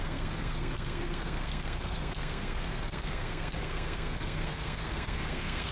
Wolong St., Da'an Dist. - Heavy rain
Heavy rain
Binaural recordings
Sony PCM D100+ Soundman OKM II